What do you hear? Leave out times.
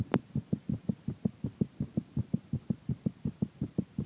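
Human heartbeat of a man who has been drinking alcohol: a steady, unbroken run of low lub-dub beats.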